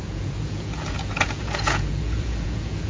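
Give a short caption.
Rumble and rubbing handling noise on a handheld phone's microphone while walking.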